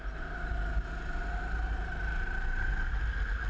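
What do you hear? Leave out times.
Go-kart engine heard from onboard, its pitch rising and falling as the kart accelerates and brakes around the track, over heavy wind buffeting on the microphone.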